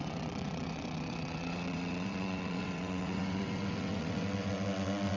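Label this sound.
model aircraft engine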